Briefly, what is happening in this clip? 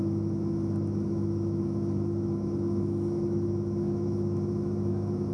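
Inside a British Rail Class 180 diesel multiple unit accelerating away from a station: a steady underfloor diesel drone, with a whine that climbs slowly and evenly in pitch as the train gathers speed.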